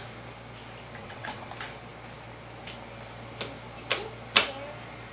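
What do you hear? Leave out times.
A steady low hum with about six sharp clicks and taps as plastic fake nail tips are handled.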